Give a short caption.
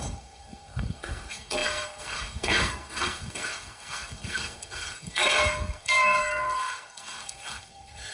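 Metal ladle stirring and scraping vermicelli as it roasts in ghee in a brass uruli, with about five louder ringing clangs where the ladle knocks against the brass pot.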